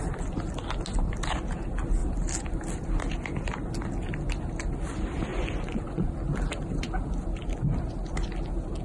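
British Shorthair cat licking a squeeze-tube lick treat: faint, irregular wet smacking clicks from its tongue and mouth.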